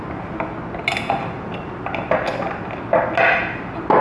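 Steel ratchet, extractor socket and metal test block clinking and knocking together as they are handled, a series of irregular metal clicks with the loudest knocks near the end.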